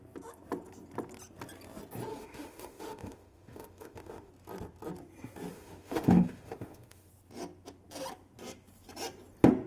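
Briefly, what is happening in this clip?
Fuel tank of a Triumph Street Scrambler being pulled back and shifted by hand: scattered clicks, knocks and rubbing.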